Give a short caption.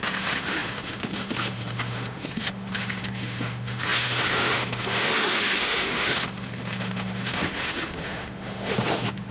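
Cardboard shipping box being opened by hand: flaps pulled open and the packed box slid out.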